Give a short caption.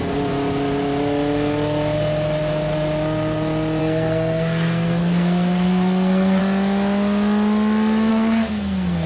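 Triumph Spitfire Mk3's four-cylinder engine heard from inside the cabin under racing load, its revs rising slowly and steadily.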